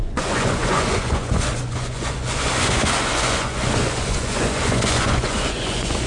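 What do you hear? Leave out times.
Nylon down jacket and bedding rustling and brushing close to the microphone as a person shifts and reaches around inside a car, with occasional light knocks.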